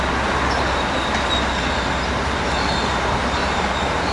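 MBTA commuter rail train approaching, cab car leading: a steady running noise of the train with a low hum underneath.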